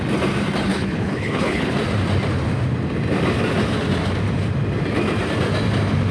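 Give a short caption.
Double-stack container train of articulated well cars rolling past at close range: a steady heavy rumble with a regular clickety-clack of wheels over rail joints.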